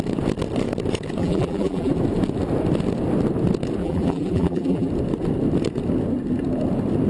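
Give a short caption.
Mountain bike riding fast down a dirt singletrack.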